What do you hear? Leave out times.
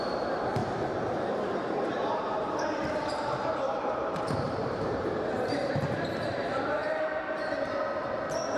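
Futsal being played on an indoor court in a large, echoing hall: the ball thuds when kicked, shoes squeak briefly on the wooden floor, and players call and shout to each other throughout.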